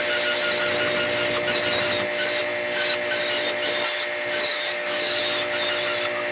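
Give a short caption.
Pneumatic paint spray gun hissing as it sprays black paint onto metal speaker frames and magnet covers, the hiss broken by many brief pauses. A steady hum of several tones runs underneath.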